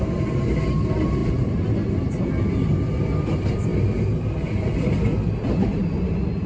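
Hankyu 8300-series electric train (car 8330) running, with a steady low rumble of wheels on rail and a faint whine that rises in pitch as it gathers speed. The whine comes from its Toyo Denki hybrid SiC VVVF inverter and totally enclosed induction traction motors.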